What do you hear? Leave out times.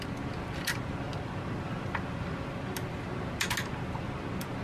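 Irregular sharp metallic clicks and clinks, about a dozen, of hand tools and a valve spring compressor working the valve springs and retainers on a Kohler K181 engine. Under them runs a steady low hum.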